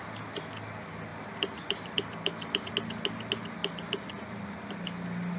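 A quick run of about a dozen short, even clicks, about four a second, from the dashboard menu controls as the driver display is scrolled. Under them is the low, steady hum of the Scania K280 bus's diesel engine idling, swelling slightly near the end.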